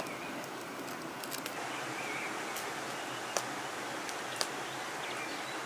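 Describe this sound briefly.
Small wood-twig fire crackling with a few sharp pops over a steady outdoor hiss, with faint birds chirping.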